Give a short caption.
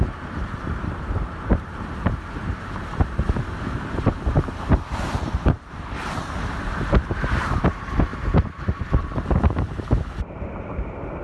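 Strong wind buffeting the microphone in irregular gusts, a heavy low rumble with frequent sudden surges.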